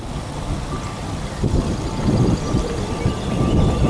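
Wind rumbling on an outdoor microphone, with a few soft low thumps from about one and a half seconds in.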